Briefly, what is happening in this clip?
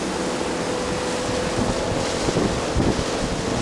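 Small fishing boat under way: a steady engine hum over the rush of water and wind.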